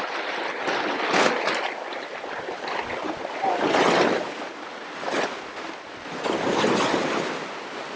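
Ocean surf breaking and washing over lava rocks, a steady rush that swells in several surges, about every one to three seconds, and fades out near the end.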